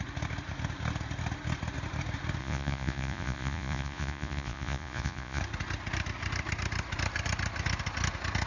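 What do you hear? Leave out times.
1920 Fordson Model F tractor's four-cylinder engine running steadily as it drives along, with a rapid firing beat.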